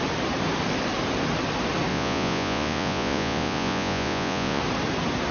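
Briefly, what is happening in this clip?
Fast-flowing mountain river rushing over rocks and shallow rapids, a steady, even sound of water throughout.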